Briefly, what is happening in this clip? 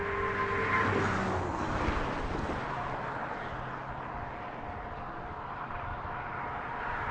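Cars passing at highway speed on a two-lane road.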